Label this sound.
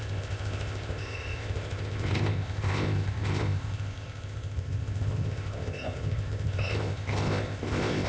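scooter engine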